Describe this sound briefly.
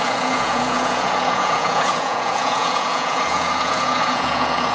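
Bimby TM5 (Thermomix) kitchen machine running at speed 5, its blade mixing choux pastry dough as eggs are added.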